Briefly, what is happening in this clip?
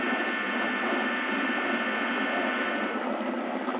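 HO scale model train rolling along the track: the steady running noise of its wheels and gear drive, with a faint steady whine.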